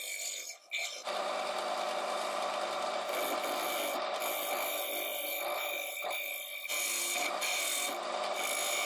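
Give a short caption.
Wood lathe spinning a lacewood bowl while a turning tool cuts across its face, a steady rasping hiss of steel shearing wood.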